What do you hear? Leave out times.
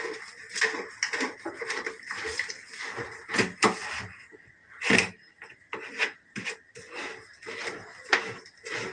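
A plastic flush cistern and its bent PVC flush pipe rubbing, creaking and clicking as they are handled and worked together.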